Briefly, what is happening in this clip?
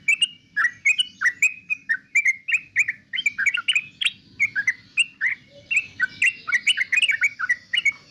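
Yellow-vented bulbul singing: a fast, bubbling chatter of notes in long runs, broken by a couple of short pauses.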